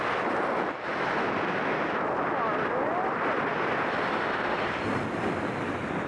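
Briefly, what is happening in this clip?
Skis sliding and scraping over snow in a continuous rushing hiss that swells and eases with the turns, mixed with wind on the microphone.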